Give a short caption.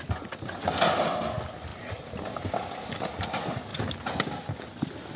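Hooves of a loaded pack donkey clopping irregularly on a rocky, stony mountain path, mixed with the footsteps of people walking beside it.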